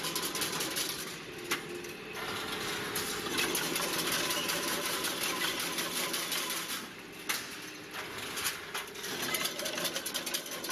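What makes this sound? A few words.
fence machine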